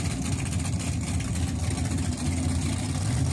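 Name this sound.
car engine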